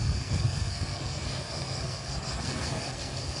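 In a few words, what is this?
wind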